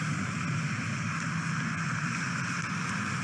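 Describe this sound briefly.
Street-side rain runoff.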